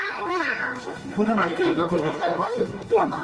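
Voices: a child's high-pitched voice in the first second, then mixed child and adult talking with no clear words.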